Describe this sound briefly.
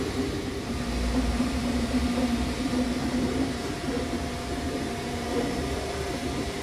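3D printer's stepper motors whining as the print head moves, printing an orthotic insole: tones that jump and glide in pitch with each move, over a steady hum.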